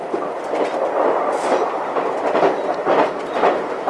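Inside the front car of a JR West 283 series "Ocean Arrow" electric train under way: a steady running rumble, with wheels clicking and knocking over the rail joints a few times a second at irregular intervals.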